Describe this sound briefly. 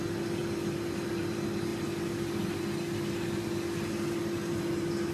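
Reef aquarium pumps running: a steady hum with one strong constant tone over a soft hiss.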